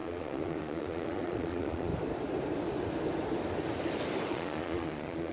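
Surf washing onto the beach with wind buffeting the microphone, a steady rushing noise; a brief swell of hiss rises about three and a half seconds in.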